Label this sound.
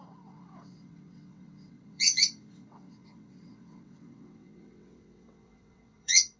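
lovebird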